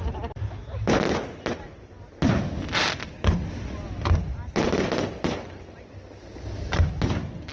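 Aerial fireworks bursting: sharp bangs roughly every second, some coming in quick clusters of several reports, each trailing off in a short crackle or echo.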